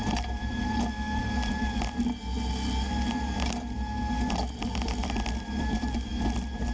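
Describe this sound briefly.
Bobcat E10 mini excavator's diesel engine running under load while digging.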